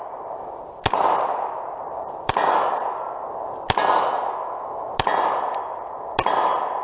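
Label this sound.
pistol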